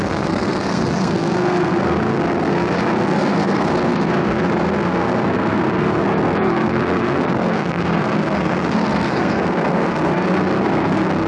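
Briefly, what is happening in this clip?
Go-kart engine running at speed through the corners of an indoor track, its pitch rising and falling with the throttle over the steady noise of the drive.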